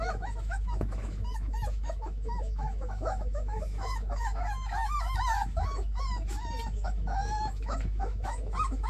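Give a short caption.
A litter of three-to-four-week-old puppies whimpering and squeaking.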